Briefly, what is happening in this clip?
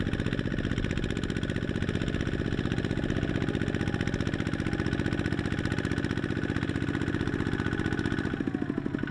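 Two-wheel walking tractor's single-cylinder diesel engine running hard while its wheels churn through deep mud, a rapid, even chugging beat.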